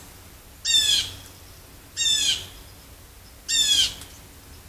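Blue jay giving three harsh calls about a second and a half apart, each short and slightly falling in pitch. A click at the very start.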